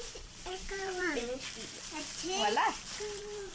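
A child's high voice making a few short, sliding, wordless vocal sounds over a steady faint hiss.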